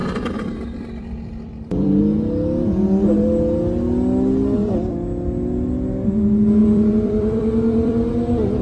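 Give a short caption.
Lamborghini Huracán V10 accelerating hard at wide-open throttle, heard from inside the cabin. Its note climbs and drops back at each quick upshift through the gears, with wind and tyre noise underneath.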